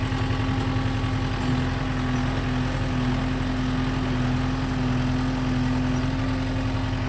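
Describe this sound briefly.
Kubota M5040 tractor's four-cylinder diesel engine running steadily, heard from the operator's seat while the front loader works.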